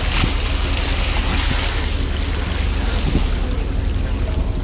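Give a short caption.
Water rushing along a moving boat's hull.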